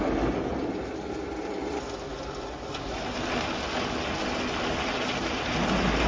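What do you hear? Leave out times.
Automatic rollover car wash working over the car, heard from inside the car: a loud, steady rush of water spray and machinery with a deep rumble.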